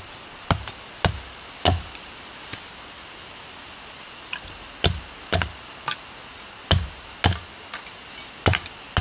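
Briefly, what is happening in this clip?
Wood being cut with a hand saw. First come sharp knocks on wood in twos and threes.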